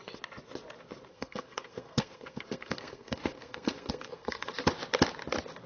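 Small hand screwdriver turning screws through the foam tail of a foam RC jet into plastic receivers: a run of small irregular clicks and crackles.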